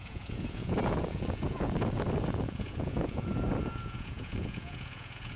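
Geely JL150T-3A 150 cc scooter engine idling with a low, steady rumble.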